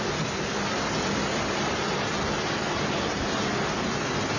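Potato chunks deep-frying in hot sunflower oil, a steady even sizzle.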